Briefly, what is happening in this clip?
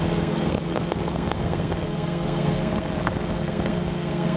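DJI Phantom 2 quadcopter's electric motors and propellers running as a steady buzzing hum, heard from the camera on the drone.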